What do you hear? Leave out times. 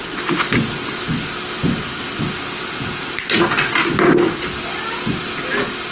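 Hand-tool handling: an auto wire stripper and solid copper wire being worked, giving scattered small clicks and knocks.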